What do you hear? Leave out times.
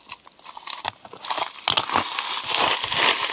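River stones knocking together and wet gravel crunching as a large stone is set down among pebbles in shallow water and a hand works through them.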